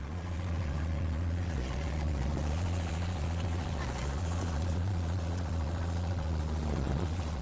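A wooden boat's engine running steadily and loud, a constant low hum under a rush of water and wind noise; it cuts off abruptly near the end.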